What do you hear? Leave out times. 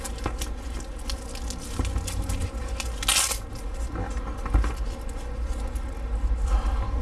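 A nylon knife sheath and its snap retention strap being handled.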